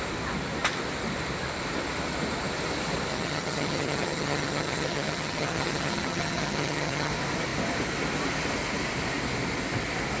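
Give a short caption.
Steady rushing of wind and lake water, with the low churn of the side-wheel paddle steamer Schiller passing close by underneath.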